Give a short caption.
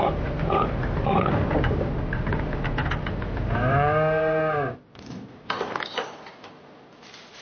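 Clicks and knocks of small toy parts being handled and set down.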